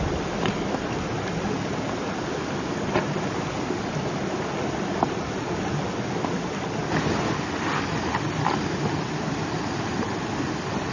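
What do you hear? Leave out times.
Steady rush of running water.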